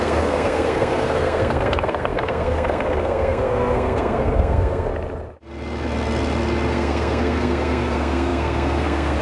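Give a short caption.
Diesel engine of a MOB-FLEXTRAC tracked carrier running steadily with a low drone.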